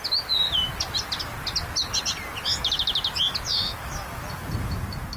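A songbird singing a varied phrase of chirps and whistled slides, with a fast trill about two and a half seconds in, over a steady low rumble.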